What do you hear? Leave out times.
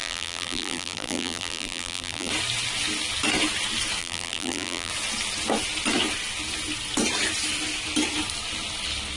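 Onions, tomatoes and chillies sizzling in hot oil in a metal kadai, with a steady frying hiss.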